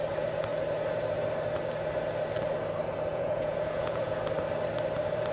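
Power drill running steadily at low speed, spinning a brushed motor's armature held in its chuck, with a few faint ticks.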